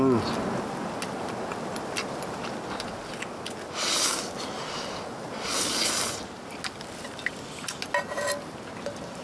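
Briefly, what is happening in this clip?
A string of sharp clicks, clanks and short rustling bursts from camping gear being handled.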